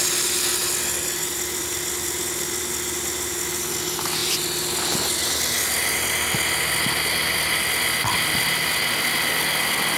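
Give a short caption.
The Lego Technic 8258 crane truck's battery-powered electric motor and plastic gear train whining steadily while it drives the crane functions.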